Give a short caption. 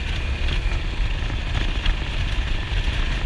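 Yamaha SR400's single-cylinder engine running under way.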